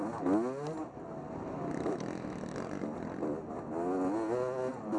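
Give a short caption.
Motorcycle engine revving up and down over and over as it is ridden, with a few sharp clicks or knocks.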